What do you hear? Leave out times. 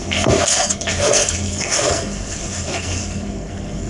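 A few scattered knocks and rustles of a person moving and handling things at a table.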